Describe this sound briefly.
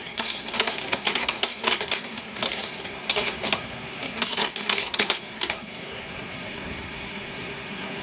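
FactoryCat Mini-HD cylindrical floor scrubber picking up nails and bolts: a rapid, irregular clatter of metal pieces struck by its cylindrical brushes, over the steady hum of the running machine.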